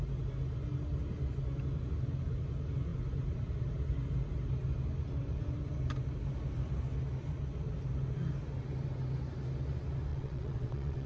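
Truck engine and road noise heard from inside the cab: a steady low rumble while driving slowly. There is one faint tick about six seconds in.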